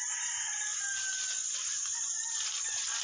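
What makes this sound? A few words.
rooster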